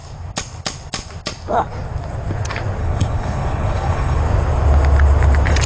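Kingman Eraser 11mm paintball pistol firing a quick string of about six shots within a second and a half, each a sharp snap. A few fainter snaps follow later on.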